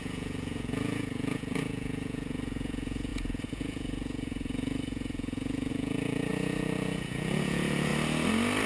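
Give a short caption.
Yamaha YZ400F four-stroke single-cylinder dirt bike engine, heard from the rider's helmet.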